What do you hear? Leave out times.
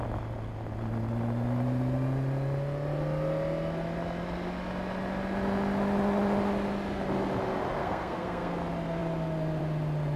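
BMW K1300S motorcycle's inline-four engine running at speed, its pitch rising and falling as the rider accelerates and eases off through the bends.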